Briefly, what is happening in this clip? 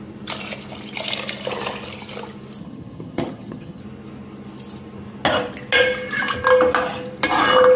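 Steel ladle stirring thick chickpea curry in a steel pot: wet slopping and scraping with metal clinks against the pot.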